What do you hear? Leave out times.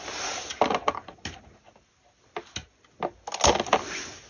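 Small hand tools and parts being worked on a furnace circuit board during a diode replacement: bursts of scraping and rattling broken by a few sharp clicks.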